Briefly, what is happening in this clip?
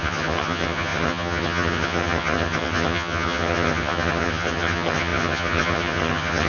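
Steady rain falling, with a dense patter of individual drops ticking on the fabric umbrella overhead. The level stays even throughout.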